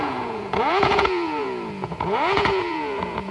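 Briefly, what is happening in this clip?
Suzuki GSX-F inline-four motorcycle engine revved hard while standing.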